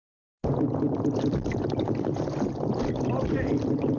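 Underwater recording of sound-producing sciaenid fish, croakers and drums, calling: a dense, continuous low drumming made of many rapid knocks and grunts. It starts abruptly about half a second in.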